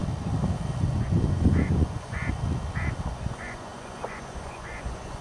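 A duck calling in a steady series of short calls, about one every half second, starting about a second in. Wind rumble on the microphone is strongest in the first two seconds.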